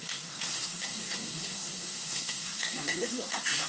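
Bean sprouts and greens sizzling on a hot teppanyaki steel griddle. Several sharp clicks sound as metal spatulas strike and scrape the plate while the vegetables are turned.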